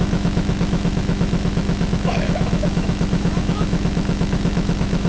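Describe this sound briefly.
A steady low-pitched buzzing hum at an unchanging level, with a few faint short high chirps over it.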